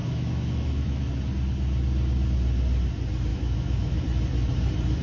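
1986 Chevrolet C10 pickup's engine idling steadily on a test run.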